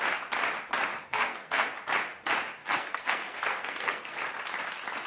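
A crowd applauding, at first clapping together in an even beat of about two or three claps a second, then about three seconds in breaking into scattered, unsynchronised applause.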